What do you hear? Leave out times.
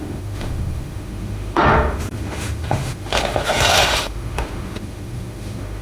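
A utensil clinking, tapping and scraping against a ceramic bowl and a steel saucepan as dry ingredients are mixed and a thick chocolate sauce is stirred.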